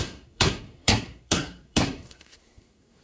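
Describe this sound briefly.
Hammer tapping a steel installer cup to drive an SKF Speedi-Sleeve onto a crankshaft damper hub, metal on metal. A few scattered knocks come first.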